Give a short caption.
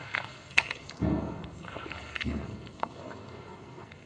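Hands squeezing and sloshing a wet slurry of charcoal sand and water in a plastic tub.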